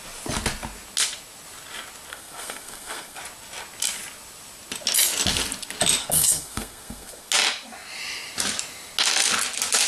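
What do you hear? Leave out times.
Loose plastic Lego bricks clicking and clattering as a hand rummages through a pile of them on a tabletop, in irregular clusters of sharp clicks with short quiet gaps between.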